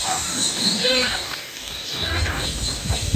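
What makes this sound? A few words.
goat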